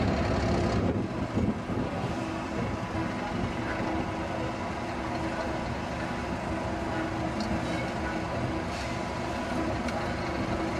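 English Electric Class 37 diesel locomotive's V12 engine running as the locomotive rolls slowly forward. The engine note drops about a second in, as the power is eased off, and then holds steady.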